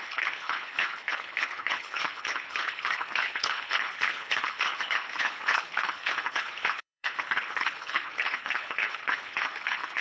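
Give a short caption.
Theatre audience applauding a curtain call, the clapping falling into a steady rhythm.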